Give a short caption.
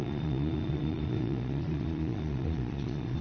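Shuttle bus engine running at a steady drone, heard from inside the passenger cabin, with a faint high whine over it.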